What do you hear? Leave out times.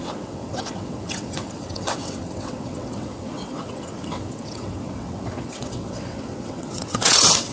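Close-up crunching of a large white puffed cracker (kerupuk) being bitten and chewed.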